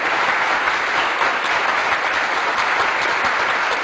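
Crowd applause: many hands clapping in a dense, steady wash.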